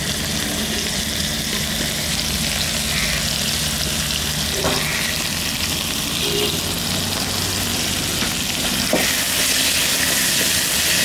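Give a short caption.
Curry leaves and chopped onions sizzling in hot oil in a metal pot, with a perforated metal skimmer scraping and clinking against the pot as they are stirred.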